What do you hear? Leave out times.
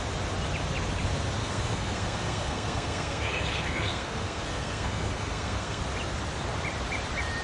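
Wind rustling leaves in a steady hiss with a low rumble.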